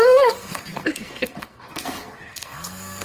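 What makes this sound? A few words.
dog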